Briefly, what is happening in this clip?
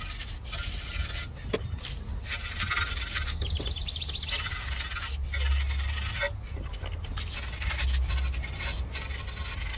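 Bristle wheel brushes scrubbing a wet, soapy alloy wheel, a scratchy swishing that comes in repeated bouts of quick back-and-forth strokes.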